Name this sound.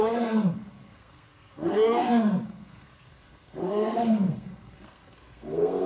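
tiger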